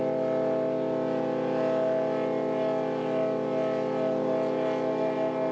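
BC Ferries ship's horn sounding one long, steady blast that stops suddenly near the end.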